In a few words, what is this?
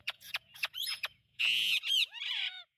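parrot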